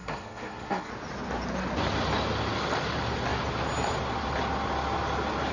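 Street traffic noise, with a school bus's engine running close by from about one and a half seconds in as the bus passes.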